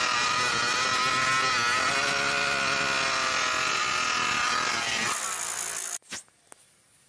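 Motorized bicycle's small frame-mounted engine running steadily, its pitch wavering slightly, then cut off abruptly about five and a half seconds in, leaving quiet with a few faint clicks.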